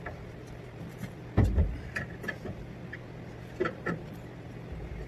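Channellock pliers clicking and knocking against the metal fittings of an industrial washer's water valve as a fitting is turned, in a handful of separate knocks, the loudest and dullest one about one and a half seconds in. A steady low hum runs underneath.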